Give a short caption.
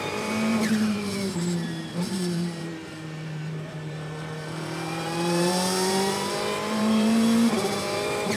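Ferrari 488 GT Modificata's twin-turbo V8, heard from inside the cockpit.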